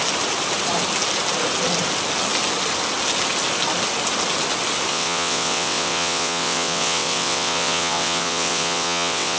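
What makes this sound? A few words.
background noise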